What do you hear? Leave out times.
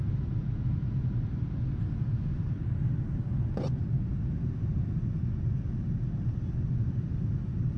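Steady low drone of a Boeing 787 Dreamliner's cabin in cruise: engine and airflow noise heard from a passenger seat.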